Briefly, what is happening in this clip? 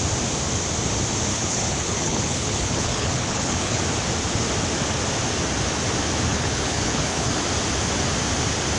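Steady, unbroken rush of falling water from a waterfall.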